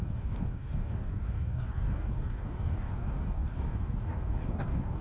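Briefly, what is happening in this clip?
Wind rushing over the microphone of a bike-mounted camera while riding along a cycle path: a steady, deep rumble.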